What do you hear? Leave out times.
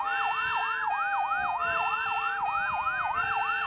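Sirens of several fire engines sounding at once. Fast yelping sweeps and slower rising-and-falling wails overlap, over a regularly repeating two-tone pattern.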